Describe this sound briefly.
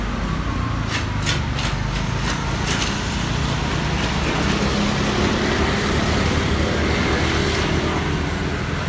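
Street traffic.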